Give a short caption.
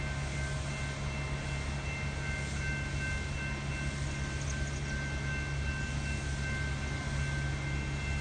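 Approaching BNSF coal train heard from afar: a steady low rumble of its diesel locomotives, with a few faint steady high tones above it.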